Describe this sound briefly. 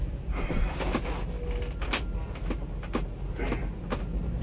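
Scattered knocks and clicks of a Freightliner sleeper cab's bunk and fittings as a man moves about and braces his hands on the bunk edge.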